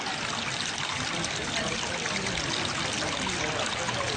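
Steady trickle of water: thermal spring water running in a shallow channel over the travertine terraces.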